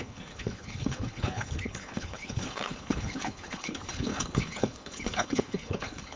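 An Ayrshire ox walking across pasture, towing a small wheeled cart by a chain tied to its halter: irregular knocks, rattles and clinks over a steady low rumble.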